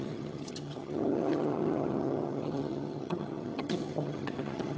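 Wooden chess pieces set down on a wooden board and chess clock buttons pressed in a fast blitz game: a string of sharp clicks, most of them in quick succession in the second half. About a second in, a broad swell of noise rises and fades.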